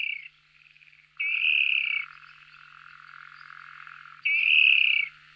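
An animal calling three times: loud calls, each just under a second long and dipping in pitch at the end, about a second and a half and then three seconds apart, with a fainter rough call in between.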